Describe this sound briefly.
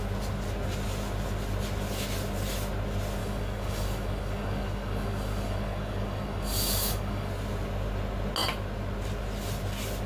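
A gloved hand rubbing and scrubbing the rusty steel base plate of a barber chair, a scratchy rasping sound over a steady low hum.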